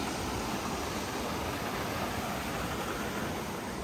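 Waterfall rushing: a steady, even hiss of falling water, easing slightly near the end.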